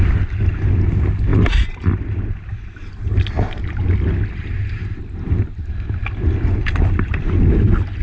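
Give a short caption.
Kayak paddling: a double-bladed paddle dipping and splashing water stroke after stroke, with drips and small clicks, over a steady low wind rumble on the microphone.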